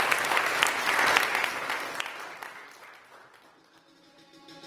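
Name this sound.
applause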